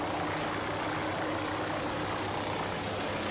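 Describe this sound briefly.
MQ-8B Fire Scout unmanned helicopter hovering, its turboshaft engine and rotors making a steady, even running noise with a low hum underneath.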